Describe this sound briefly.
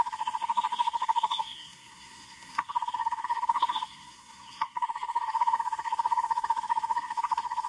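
Takur bukit barbet calling.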